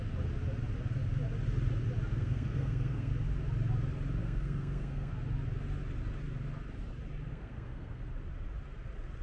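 Street traffic: a low engine rumble from motor vehicles on the road, strongest in the first half and easing off near the end.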